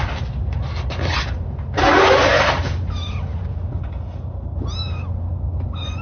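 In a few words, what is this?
kitten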